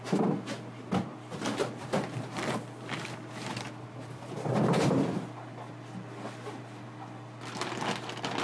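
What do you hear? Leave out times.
Plastic bag crinkling and rustling in irregular bursts as it is worked off a network switch chassis by hand.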